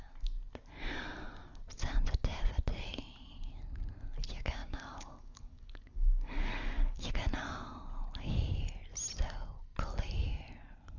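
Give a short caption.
Close-miked ASMR whispering into a studio condenser microphone, with unintelligible breathy whispers broken by many sharp mouth clicks.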